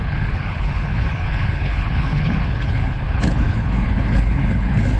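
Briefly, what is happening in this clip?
Steady wind noise on a bike-mounted action camera's microphone while riding a road bike at speed, with road noise from the tyres underneath.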